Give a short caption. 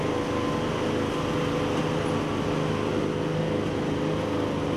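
The 20 hp V-twin engine of an MTD Lawn Chief garden tractor running steadily as the tractor drives off. The owner says the engine needs a bit of a carburettor clean.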